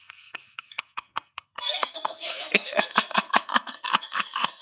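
Young girls laughing in rapid, breathy, pulsed fits, played back through a screen's speaker. The laughter is faint and scattered at first and turns loud and continuous about one and a half seconds in.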